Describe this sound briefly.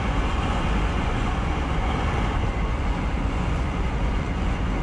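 Semi-truck driving at a steady speed: a steady low diesel engine drone with road and tyre noise.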